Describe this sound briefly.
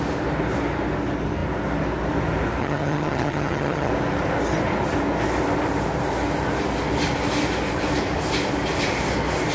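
MTR M-Train electric multiple unit running steadily, heard inside the passenger car: a continuous rumble with a steady low hum.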